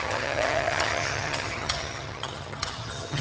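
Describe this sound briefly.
Table tennis balls clicking irregularly off tables and bats, over a hall murmur of voices.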